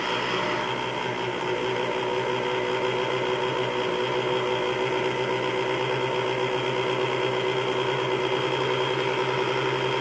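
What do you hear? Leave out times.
Electric countertop blender with a glass jar running steadily at one speed, mixing a liquid ice cream base of condensed milk, all-purpose cream and vanilla. Its motor gives a steady hum and whine throughout.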